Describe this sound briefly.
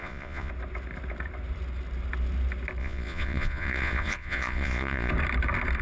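Wind rushing and buffeting on the microphone of a camera mounted on a hang glider during its launch run and low flight.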